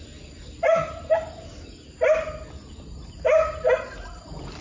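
A dog barking in short single and double barks, five in all.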